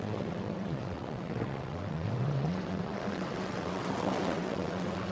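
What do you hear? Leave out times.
Mercury outboard engines of fast boats running at speed, ending on a triple Mercury 450R rig.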